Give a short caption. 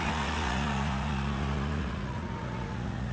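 Benelli adventure motorcycle engine running at low revs as the bike is ridden slowly through a cone course, the throttle opening and easing off repeatedly, with a few brief drops in revs.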